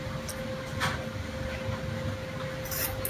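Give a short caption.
Scissors snipping through a rubber cat-whisker bowstring silencer: several short, separate cuts, over a faint steady hum.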